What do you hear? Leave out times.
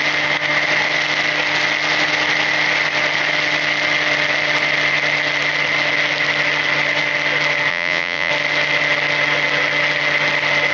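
Volantex Ranger EX's electric motor and propeller running at a steady cruise throttle, picked up by the plane's onboard camera. A steady high whine holds one pitch over a hiss of air rushing past the airframe.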